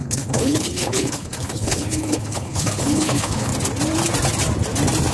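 Racing pigeons cooing in the loft, short rising-and-falling coos about once a second from more than one bird, over scattered clicks and rustling.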